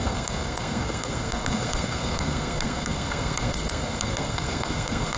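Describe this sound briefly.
Water dripping and trickling from a pond's drystacked rock waterfall into the pond.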